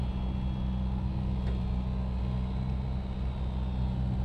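An engine running steadily with a low, even hum that holds the same pitch throughout.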